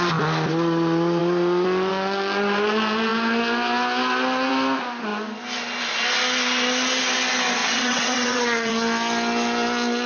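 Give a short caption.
Honda Civic race car's engine revving hard under full throttle on a hill climb, its pitch climbing through each gear and dropping at each upshift. It comes in several separate passes that break off abruptly.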